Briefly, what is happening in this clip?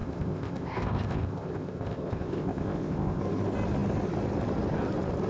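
Wind rushing over the microphone of a moving action camera.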